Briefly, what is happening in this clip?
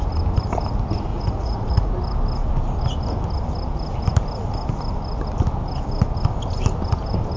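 Pickleball paddles striking the plastic ball in a rally.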